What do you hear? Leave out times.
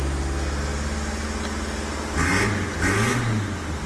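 Mitsubishi Space Wagon engine running and being revved up and down several times.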